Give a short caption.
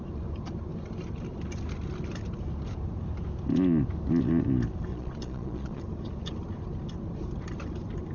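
Chewing and mouth sounds of a man eating a croissant club sandwich, with faint soft clicks scattered through, over a steady low hum.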